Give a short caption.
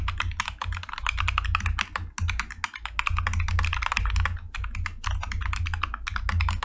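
Fast, continuous typing on a Glorious GMMK TKL mechanical keyboard with lubed Zealios V2 65g tactile switches, PBT keycaps and foam-damped case: a dense stream of keystrokes with short pauses.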